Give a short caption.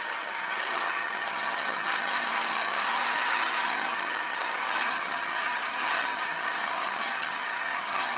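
Electric cable hoist lifting a heavy rotary table.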